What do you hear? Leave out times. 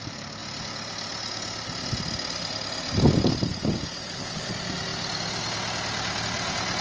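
Ford 7610 four-wheel-drive tractor's four-cylinder diesel engine running as the tractor drives about, growing louder as it comes closer. A high whine shifts up and down in pitch, and there are several short louder surges.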